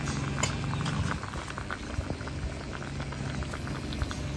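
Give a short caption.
Water boiling in a small pan of leafy greens, with a steady bubbling crackle and scattered pops; the pan is heated by current from a rewired microwave transformer.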